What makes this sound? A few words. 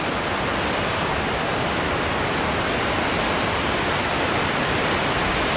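ambient noise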